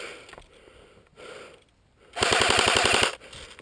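AK-style airsoft rifle firing one rapid full-auto burst of just under a second, about fifteen shots a second, starting a little past the middle.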